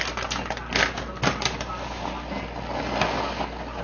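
A plastic bag of shredded mozzarella being handled and shaken out, with a quick run of clicks and crinkles in the first couple of seconds, then a softer rustle as the cheese falls.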